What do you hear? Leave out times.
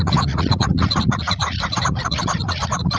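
Chukar partridges calling in rapid repeated chattering notes, over a low rumble and scattered clicks.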